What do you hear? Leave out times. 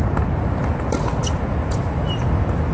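Tennis rally on a hard court.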